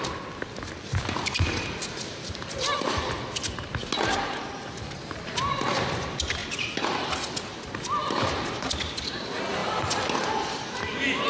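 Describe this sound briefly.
A long tennis rally on an indoor court: the ball struck back and forth.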